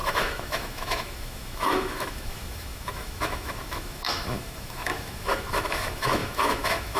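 Scattered light clicks and rubbing of a Two Brothers slip-on muffler being slid and turned on an M4 mid pipe, metal on metal, with a sharper knock about one and a half seconds in and another near the middle.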